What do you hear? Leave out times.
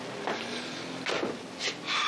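Footsteps on a hard floor and scattered sharp knocks and clicks in a quiet room.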